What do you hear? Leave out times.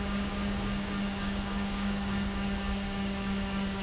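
Twin electric motors and propellers of a Skywalker RC plane running steadily in flight: a constant drone with a thin high whine over it.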